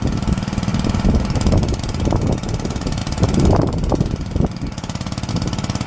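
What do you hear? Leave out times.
Homemade minitractor's engine running steadily while driving its hydraulic front lift, which raises the loader frame.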